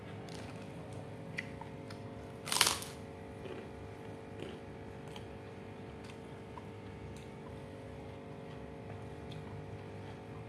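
Eating rice and beef rendang by hand from a banana-leaf and paper wrap: scattered small clicks and chewing sounds, with one brief loud crackle about three seconds in, over a faint steady hum.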